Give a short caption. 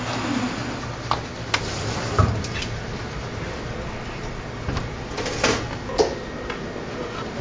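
Kitchen work sounds: scattered clicks and knocks over a steady low hum.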